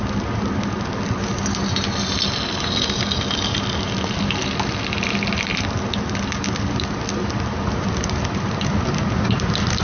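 Cooking oil poured into a hot iron kadai, sizzling with a steady hiss and many sharp crackles and pops. The sound cuts off abruptly near the end.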